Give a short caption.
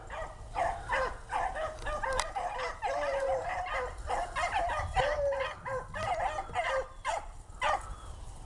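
A pack of beagles baying in full cry on a rabbit's scent trail: many overlapping bawls and short barks.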